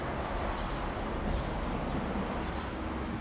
美農村, Beinan Township - Birdsong
Birdsong, Traffic Sound, Small village
Zoom H2n MS+ XY
7 September, ~07:00